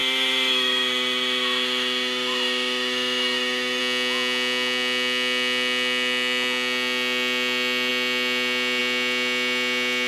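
A loud, perfectly steady buzzing tone with many overtones. It starts abruptly after a brief dropout, holds unchanged in pitch and level, and cuts off suddenly near the end.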